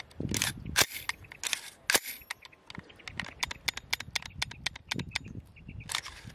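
X2Dev Group Jackal AR-15 charging handle being worked by hand: a run of sharp metallic clicks and clacks as the handle is pulled back and the bolt snaps forward, several of them loud, about a dozen over the span.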